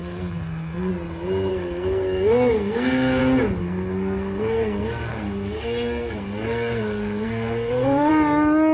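Extreme Flight Extra 260 RC aerobatic plane's T-Motor AM670 electric motor and 18x8 carbon propeller, its hum rising and falling in pitch with the throttle. It peaks briefly about two and a half and three and a half seconds in, then climbs steadily to its highest and loudest near the end.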